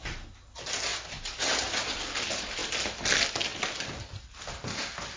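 Rustling and crinkling noise with many small crackles, starting about half a second in.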